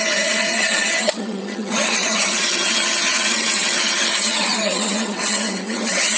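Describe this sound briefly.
Bosch cordless drill spinning a wire wheel brush against a cast aluminium wheel rim, scrubbing grit out of the cut groove at a crack so the weld will not come out porous. The drill's whine and the brush scrubbing run steadily, with a few short pauses.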